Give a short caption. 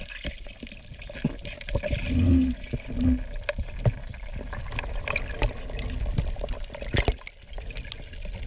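Underwater sound picked up by a camera in its housing while a diver swims: a continuous low rumble and gurgle of water moving past the housing, with scattered sharp clicks and knocks.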